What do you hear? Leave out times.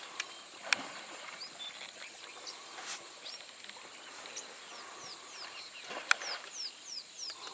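Water splashing and sloshing in swells that come and go as two African elephant bulls wrestle in a waterhole. Under it runs a steady high insect buzz.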